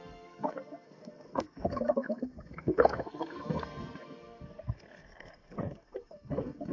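Water sloshing and gurgling in irregular bursts, loudest about two and a half seconds in.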